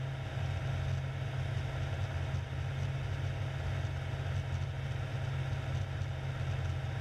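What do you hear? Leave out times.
Piston engine and propeller of a single-engine light aircraft, heard as a steady drone inside the cockpit.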